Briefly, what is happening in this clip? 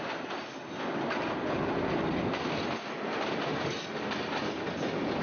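Chitra Express passenger train passing close by at speed: a continuous loud clickety-clack of the coach wheels over the rail joints, with wheel and rail rumble.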